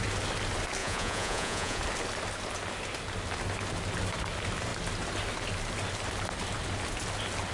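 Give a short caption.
Steady rain falling, with scattered drops ticking sharply close by.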